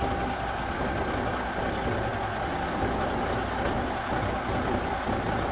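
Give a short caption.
A motorised mini toy tractor runs with a steady motor whine.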